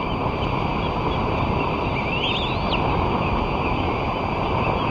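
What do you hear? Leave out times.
Osprey nestlings peeping.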